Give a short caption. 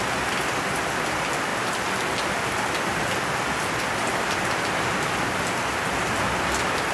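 Steady rain during a thunderstorm, an even hiss throughout.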